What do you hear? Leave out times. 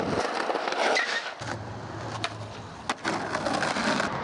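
Skateboard wheels rolling over concrete and pavement, broken by sharp clacks from the board.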